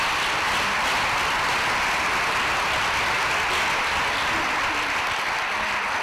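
Theatre audience applauding, a loud, steady clapping that begins to die away near the end.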